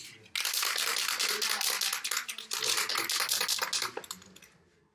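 Aerosol spray-paint can being shaken, its mixing ball rattling rapidly for about three and a half seconds before stopping.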